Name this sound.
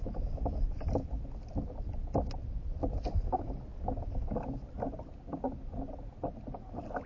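water lapping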